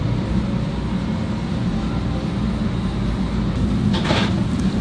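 Steady low rumble, with a short splash about four seconds in as a bowl of water is poured onto a heap of flour for kalguksu noodle dough.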